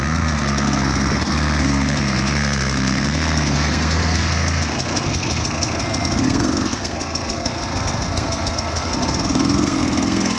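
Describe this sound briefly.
Trail motorbike engines running and revving, the pitch rising and falling again and again.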